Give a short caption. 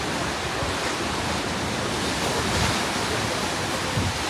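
Ocean surf breaking and washing up a sandy beach below rocky cliffs, a steady rushing wash.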